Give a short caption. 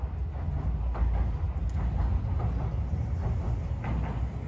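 Hiroshima Electric Railway streetcar running past: a steady low rumble with scattered clicks and rattles of wheels on the rails.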